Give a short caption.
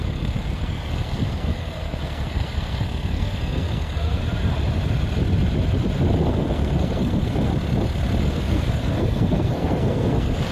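John Deere 5310 tractor's three-cylinder diesel engine running steadily under load as the tractor churns through a flooded paddy field, with water splashing around the wheels.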